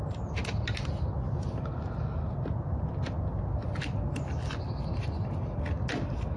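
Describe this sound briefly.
Scattered light clicks and knocks of a leaf blower's replacement carburetor assembly being handled and fitted into place, over a steady low hum.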